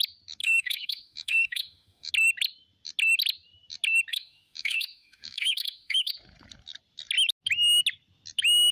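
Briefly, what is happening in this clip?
Male ashy tailorbird (prenjak kepala merah) giving its fighting call.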